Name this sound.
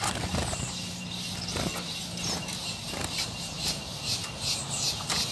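insects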